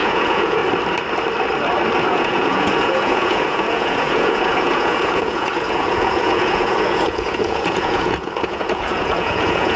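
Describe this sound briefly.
Gauge 1 live-steam model train running along the track, heard from a camera riding aboard it: a steady, fast mechanical clatter of wheels and running gear on the rails.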